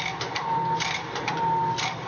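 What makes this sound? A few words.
power hammer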